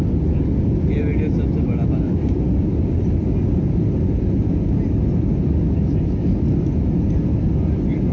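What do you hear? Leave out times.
Steady cabin noise inside an Airbus A320-family jet airliner in flight: an even, deep rush of engine and airflow noise.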